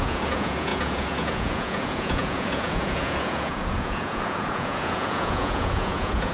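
Charcoal fire burning in an open roasting trough under a spit-turned suckling pig: a steady rushing noise with a few faint crackles.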